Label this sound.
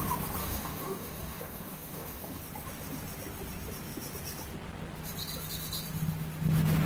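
pencil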